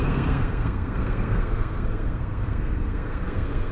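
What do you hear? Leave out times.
Kawasaki Vulcan S 650's parallel-twin engine pulling away and accelerating up through the gears.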